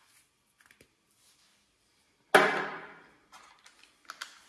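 A single sharp knock about two and a half seconds in, ringing briefly as it fades, followed by a few faint clicks.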